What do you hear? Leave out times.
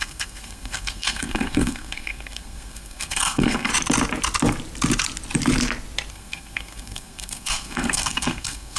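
Utility-knife blade cutting and shaving an old, dry bar of vintage soap: crisp crunching and crackling in repeated strokes, each a cluster of sharp clicks, with short pauses between.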